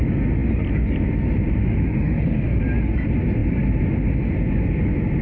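Steady cabin noise of a jet airliner descending on approach: engines and rushing air heard from a window seat, a deep, even rumble with a faint steady whine above it.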